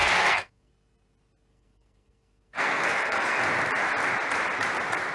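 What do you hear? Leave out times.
Audience applauding.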